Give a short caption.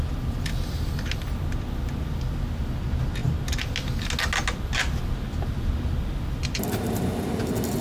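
Small steel screws and T-nuts clinking as they are handled and fitted into an aluminium bed bracket by hand.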